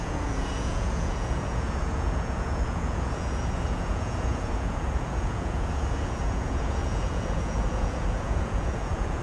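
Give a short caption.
Small electric RC airplane, a brushless motor with an 8-inch propeller, giving a faint whine that wavers up and down in pitch with the throttle as it flies at a distance. A loud steady low rumble lies underneath it.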